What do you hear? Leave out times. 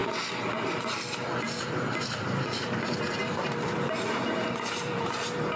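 Rapid clicking, tapping and scraping of metal tools on a red bean cake griddle, with a steady hum underneath.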